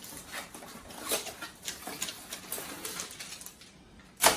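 Cardboard box and plastic wrapping being handled as a packaged car sun visor is pulled out: a run of rustles, crinkles and small clicks, with one sharp, much louder crackle near the end.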